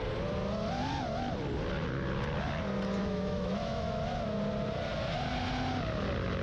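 FPV racing drone's propellers buzzing, their pitch rising and falling continually with the throttle, over the engines of motocross dirt bikes running on the track.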